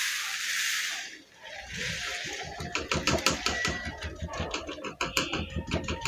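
A sheet of card being handled and tapped to shake off loose rangoli powder: a rustling hiss for about the first second, then a quick, irregular run of light taps and knocks.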